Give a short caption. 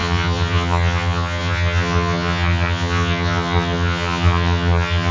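Battered squid rings deep-frying in hot oil, a steady dense sizzle and crackle, with a steady low hum underneath.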